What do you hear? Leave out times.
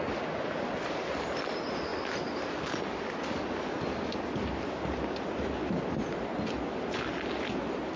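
Footsteps walking on a dirt woodland path covered in dead leaves.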